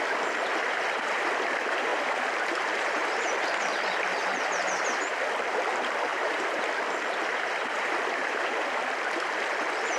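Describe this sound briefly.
Water of a small trout stream rushing over a shallow rocky riffle.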